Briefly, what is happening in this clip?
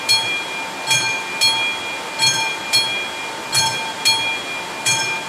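Classic mechanical bell of an AŽD 71 level-crossing warning signal ringing, with a clear metallic ring after each stroke.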